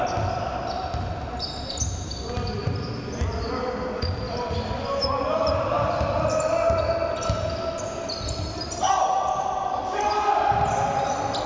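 Basketball game play in a large sports hall: the ball bouncing on the court, with many short high squeaks typical of sneakers on the floor and players' voices calling out.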